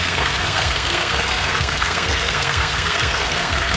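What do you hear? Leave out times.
Small waterfall splashing steadily over rocks into a shallow stream pool, a constant rushing and spattering of water.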